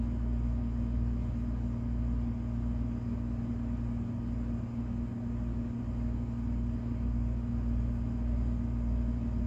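A steady low hum with one constant tone and an even hiss, unchanging throughout.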